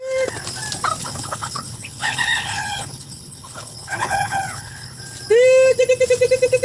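Native chickens and ducks calling as they are fed, with a rooster crowing. Two short calls come about two and four seconds in, and a loud, rapidly pulsing call starts near the end.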